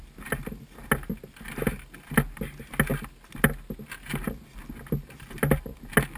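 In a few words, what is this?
footsteps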